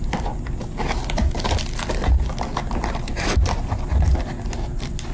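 Scissors cutting through foil-faced insulation and sticky foil tape: irregular crinkling and crackling of the foil with snipping clicks, plus a few dull bumps from handling.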